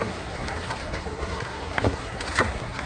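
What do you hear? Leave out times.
Wind buffeting the microphone, with scattered footsteps knocking on a plastic floating dock.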